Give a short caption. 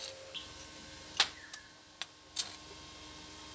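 Stick arc welding on a steel tractor plough frame.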